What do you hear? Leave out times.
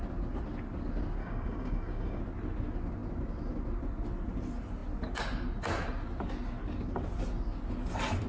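Scattered clicks and knocks from the parts of a graphite exothermic-welding mould and its handle clamp being handled and closed.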